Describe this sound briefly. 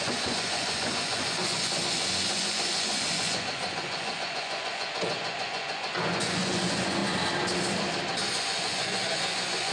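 Automatic paper core cutting machine running with a steady motor noise.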